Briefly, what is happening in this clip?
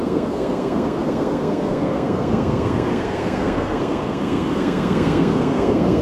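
Ocean surf breaking and washing up the beach close by, with wind buffeting the microphone.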